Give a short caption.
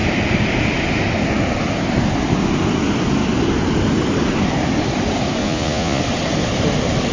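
Muddy floodwater pouring over a low stone dam wall and churning in the pool below.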